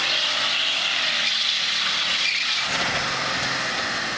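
Ford Mustang convertible doing a burnout: engine held at high revs while the rear tyres spin and squeal on the pavement, a loud steady hiss-and-squeal with the engine note underneath. About three seconds in, the engine's deeper tones come up more strongly.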